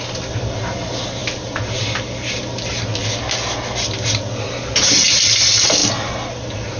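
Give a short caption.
A Gillette Fusion 5 five-blade cartridge razor scraping through lathered stubble, heard as a quick run of fine clicks with each stroke. A water tap runs loudly in four bursts to rinse the blade.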